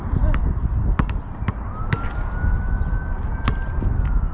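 A siren wailing: its pitch falls at the start, rises again about two seconds in, holds, then falls near the end. Sharp bounces of a basketball on the court are heard a few times over it.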